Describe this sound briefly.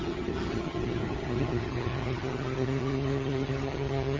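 Inside a Paris Métro MP89CA rubber-tyred train running through the tunnel: a steady rumble with a constant whine holding near one pitch.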